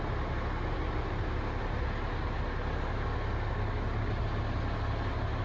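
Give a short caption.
MAN TGX 26.480 tractor unit's Euro 6 common-rail diesel idling steadily.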